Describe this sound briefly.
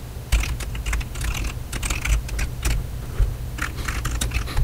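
Typing on a computer keyboard: quick, irregular runs of keystrokes with short pauses.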